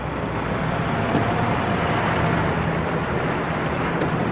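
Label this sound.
motor vehicle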